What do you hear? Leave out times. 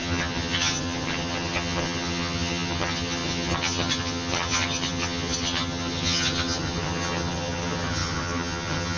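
An engine idling steadily, with repeated metallic clinks, knocks and rattles of a tow chain being handled and hooked behind a truck's front wheel.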